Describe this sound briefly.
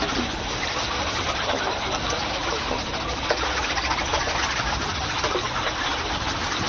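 Coloured pencils scratching on paper, a dense, unbroken rasp peppered with small ticks.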